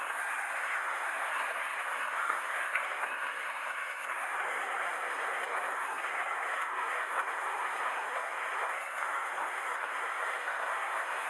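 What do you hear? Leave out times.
Sea surf washing and foaming over shoreline rocks, a steady rushing hiss that swells and eases a little.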